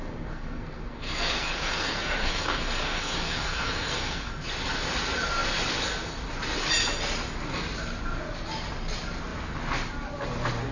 Linkou Chang Gung Memorial Hospital, Guishan Dist. - in the Hospital
in the Hospital
Sony PCM D50+ Soundman OKM II